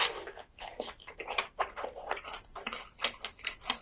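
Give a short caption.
Close-miked eating: a mouthful of seaweed rice ball bitten and chewed, with many short wet clicks and smacks of the mouth.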